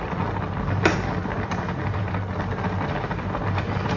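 Rice boiling hard in a steel pot on a gas burner: a steady bubbling and burner hiss with a low hum, and a single sharp clink of a steel spoon against the pot about half a second in.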